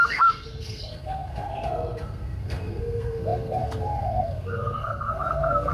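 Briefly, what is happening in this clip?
Zebra dove (perkutut) cooing: repeated phrases of quick staccato notes, some short and some long runs, with softer warbling calls between them.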